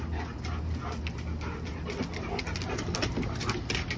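Dogs panting as they move about, with sharp clicks of claws on the decking that come thicker in the second half.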